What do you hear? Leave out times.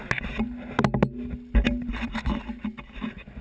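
Irregular sharp knocks and thumps of a large tigerfish and gear being handled on a boat deck.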